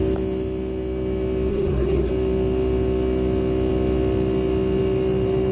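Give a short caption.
Boeing 757-200 jet engines heard from inside the cabin during the climb after takeoff.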